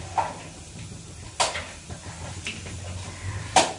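Four sharp knocks and clicks of kitchen utensils and containers being handled and set down, the loudest near the end, over a faint steady low hum.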